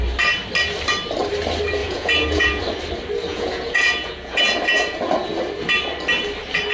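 Stainless steel dog food bowls clinking and rattling on a tiled floor as several dogs eat from them: repeated ringing metal clinks at irregular intervals.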